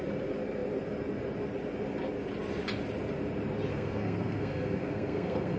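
Steady roar of a gas wok burner, with a brush scrubbing water around the inside of the steel wok and one sharp clack about three seconds in.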